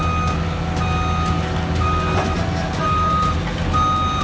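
Vehicle reversing alarm beeping steadily, about once a second, over the low steady hum of a running engine.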